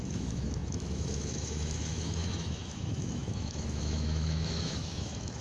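A motor engine running with a steady low hum that shifts slightly in pitch and swells about four seconds in, with a rushing noise over it.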